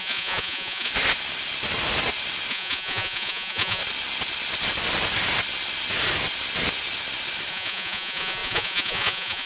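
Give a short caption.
Wire brush wheel spinning in a drill press as small rusty motor parts are held against it to clean them: a steady scratching hiss that swells and eases unevenly as each part is pressed in and turned.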